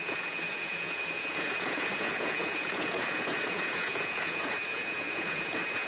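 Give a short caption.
Cockpit voice recorder audio from a Yak-42D's takeoff roll.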